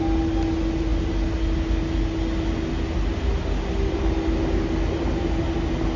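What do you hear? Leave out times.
XPT diesel-electric passenger train arriving: the power car's engine and the rolling of the wheels over the track grow steadily louder as it draws near.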